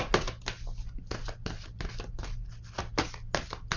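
Tarot cards being handled and shuffled by hand: a quick, irregular series of snaps and rustles.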